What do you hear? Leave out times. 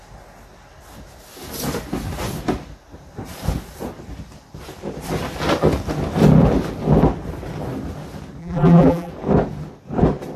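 Inflatable vinyl rocking horse squeaking and rubbing under a rider.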